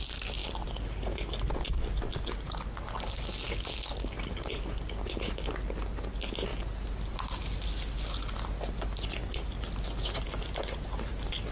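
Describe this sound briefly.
Biting and chewing of a chocolate-shelled mousse cake, the hard chocolate coating cracking in many irregular, sharp crunches.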